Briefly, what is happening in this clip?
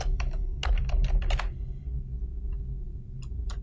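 Typing on a computer keyboard.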